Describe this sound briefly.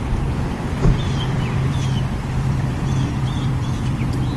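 Steady low hum of distant traffic.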